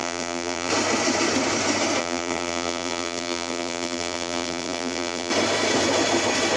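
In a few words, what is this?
coffee grinder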